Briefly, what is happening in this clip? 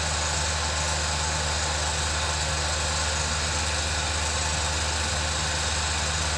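8mm film projector running steadily: a constant motor hum with a whirring mechanical hiss that does not change.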